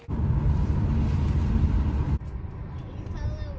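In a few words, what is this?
car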